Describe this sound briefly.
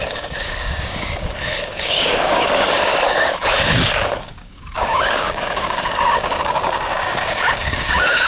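Brushless electric motor of an HBX 16889A Pro 1/16-scale 4x4 RC truck whining up and down in pitch in repeated throttle bursts, with the tyres churning over wet ground. There are a few short pauses between the bursts.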